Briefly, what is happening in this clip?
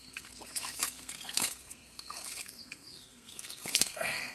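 Snakehead thrashing in shallow muddy water as hands grab at it.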